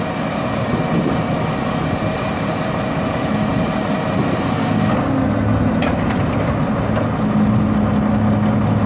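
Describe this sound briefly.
2002 Mack RD688S roll-off truck's diesel engine running while its hydraulics fold the tarp arm down.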